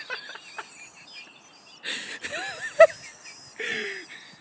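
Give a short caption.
A man laughing in four breathy bursts with short pauses between them.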